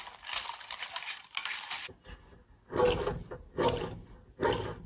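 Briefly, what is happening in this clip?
Lever-arm guillotine paper cutter chopping a strip of swatch cards into small pieces.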